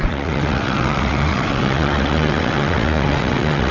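Fire hose spraying water with a steady rushing hiss, over the steady low hum of an engine. A few soft knocks come right at the start.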